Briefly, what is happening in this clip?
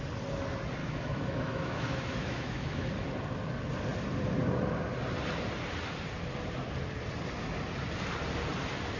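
Wind gusting over river water washing on the shore, a steady rushing noise.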